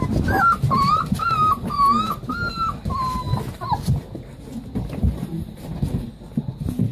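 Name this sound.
puppy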